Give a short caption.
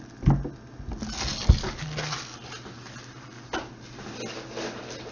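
Handling noises from unwrapping a cardboard trading-card box.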